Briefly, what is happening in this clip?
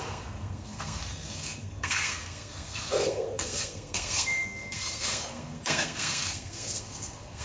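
Hand tools scraping and knocking on brick and mortar.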